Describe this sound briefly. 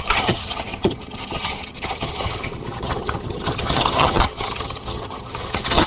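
Close handling noise: rustling and crinkling, broken by irregular sharp crackles and clicks, as a gift cap is unpacked and handled.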